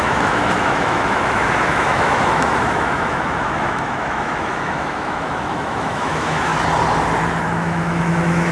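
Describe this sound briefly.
City street traffic.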